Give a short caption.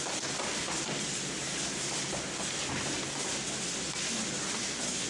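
Wrestlers drilling on mats in a large room: bodies and shoes shuffling and knocking on the mat, with a few sharp thuds and indistinct voices over a steady low hum.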